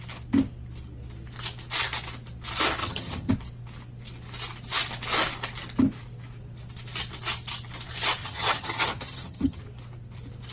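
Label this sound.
card pack wrapper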